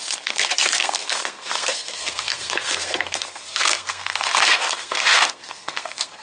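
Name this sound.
packaging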